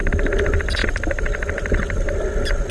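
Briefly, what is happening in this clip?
Muffled underwater sound picked up by a submerged camera: a steady low rumble of water moving around it, with scattered sharp clicks and gurgles.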